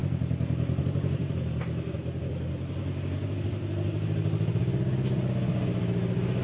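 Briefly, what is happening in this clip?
Engine of a homemade 4x4 'Girico' off-road vehicle running steadily under way on a muddy track.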